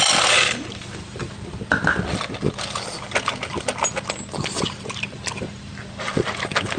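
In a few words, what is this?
dog eating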